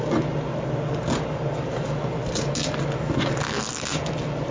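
Clear plastic-film embroidery topper being torn and peeled away from the stitched design in the hoop: a few small crackles, then a longer, louder tearing rustle near the end.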